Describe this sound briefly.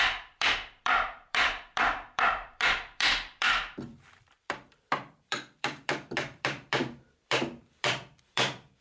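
Wooden mallet striking timber, knocking mortise-and-tenon joints and wooden pegs home in a timber frame.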